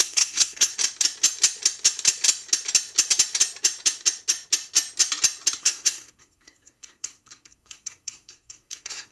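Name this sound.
press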